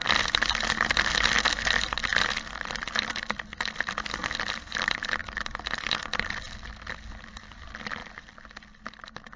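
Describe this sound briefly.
Rain pattering on a moving car's roof and windshield, heard from inside the cabin.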